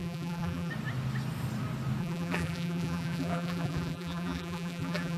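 Steady low outdoor rumble, with one sharp crack about two seconds in and a fainter click near the end.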